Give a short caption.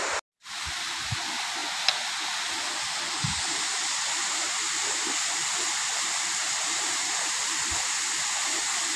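Steady rush of a waterfall or fast stream heard through the forest.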